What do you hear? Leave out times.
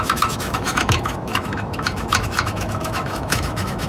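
Toothbrush scrubbing caked dust and tar off the fan opening and plastic shroud in a computer's sheet-metal frame: quick, irregular scratchy strokes.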